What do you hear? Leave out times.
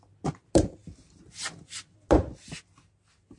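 Fiskars X17 splitting axe striking and splitting dry firewood on a chopping block.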